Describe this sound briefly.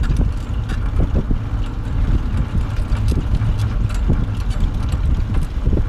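Wind rumbling on the microphone of a bicycle-mounted camera, with the rolling noise and small rattles and knocks of a towed pet trailer on pavement.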